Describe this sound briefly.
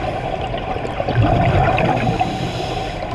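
Scuba divers breathing through their regulators underwater.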